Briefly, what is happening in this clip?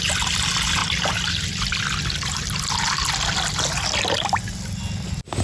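Water poured from a small steel pot into a wide metal kadhai (wok), splashing and trickling steadily.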